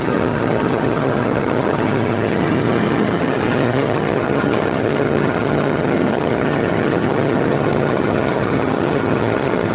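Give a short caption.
Motorcycle engine running at road speed, heard from low beside the front wheel, with steady wind and road noise.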